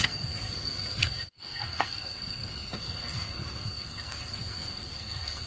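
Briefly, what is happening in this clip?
Insects singing in one steady, high, unbroken tone.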